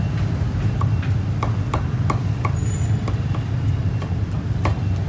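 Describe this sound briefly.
A cleaver chopping crackling-skinned roast pork on a round wooden chopping block.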